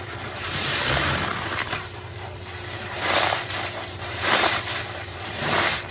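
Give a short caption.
Foam-soaked sponges squeezed by hand in a basin of soapy suds.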